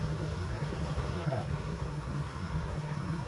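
Rikon 10-326 14-inch band saw running with the shop's air extraction on, a steady, even hum.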